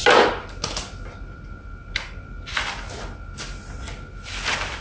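Handling noises of a paper-backed decor transfer sheet being slid and repositioned: a sharp swish about a quarter second in, then a few light taps and softer rustles.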